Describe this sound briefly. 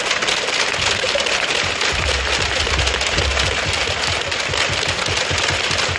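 Basketball arena crowd making a dense, rapid clatter of clapping during a free throw: the home fans are trying to put off the visiting shooter.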